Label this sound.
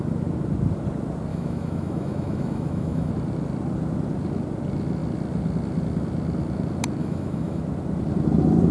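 boat engine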